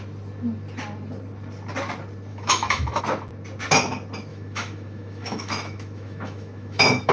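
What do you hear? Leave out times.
Kitchen cupboard doors opening and shutting while dishes and cutlery are handled: a scattered series of knocks, bangs and clinks.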